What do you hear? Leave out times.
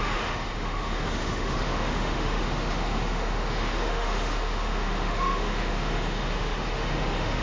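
Street traffic.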